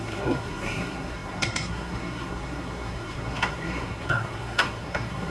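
A screwdriver driving the upper vent plug screw into an outboard's lower-unit gearcase after a gear-lube fill: a few sharp metal clicks, spread out, over a steady low background hum.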